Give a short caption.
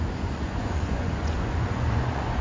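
Road traffic noise.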